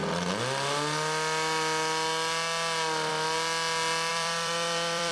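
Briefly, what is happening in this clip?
Portable fire pump engine running.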